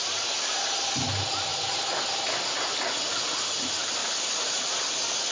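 Steady high-pitched hiss of outdoor background noise. A low thump comes about half a second in, and a thin steady tone lasts under two seconds.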